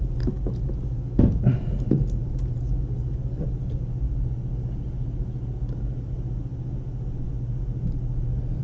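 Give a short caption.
A steady low hum, with a few small clicks and rustles of wire connectors and wiring being handled close by.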